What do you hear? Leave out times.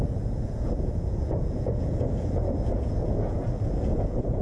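Taff Vale Railway No.85 steam locomotive running along the line, heard from the footplate as a loud, dense rush of wheel, motion and wind noise.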